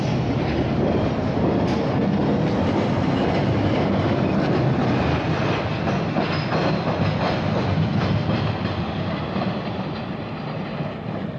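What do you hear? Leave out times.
MBTA Red Line subway train pulling away.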